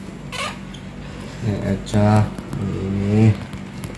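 A person's voice making two drawn-out wordless sounds, like humming, starting a little under two seconds in.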